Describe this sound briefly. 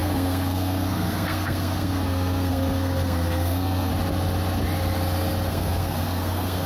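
Hitachi UH045-5 hydraulic excavator running steadily as it digs. Its engine hum holds a constant tone whose pitch shifts slightly as the arm works.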